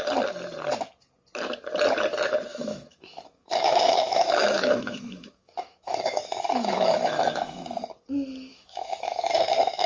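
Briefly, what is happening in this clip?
Two people slurping thick smoothies through straws, sucking up the last of the drink.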